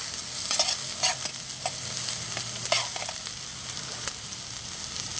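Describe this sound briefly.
Canned button mushrooms sizzling as they are stir-fried in a pan, with a spatula or spoon repeatedly clicking and scraping against the pan.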